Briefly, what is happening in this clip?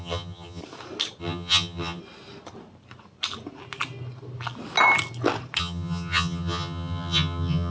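Close-range chewing of food, with a steady run of small crunches from biting and chewing.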